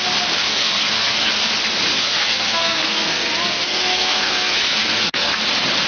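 Heavy rain falling steadily and splashing onto flooded concrete, with a momentary dropout in the sound about five seconds in.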